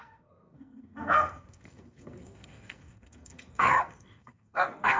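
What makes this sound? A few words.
dog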